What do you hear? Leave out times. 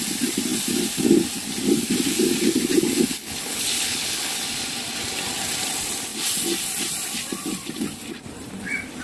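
Onions and spices frying in hot oil in an aluminium pot, sizzling, while a flat spatula stirs and scrapes against the pot in quick irregular strokes.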